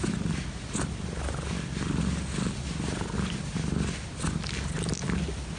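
Tortoiseshell cat purring faintly as a hand strokes its head and chin, a sign of contentment. A few faint rustles of fur under the hand.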